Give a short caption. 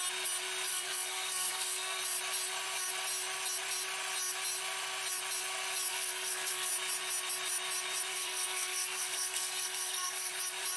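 Proxxon rotary tool running steadily, its thin abrasive cutoff wheel grinding a slot into a hardened steel die.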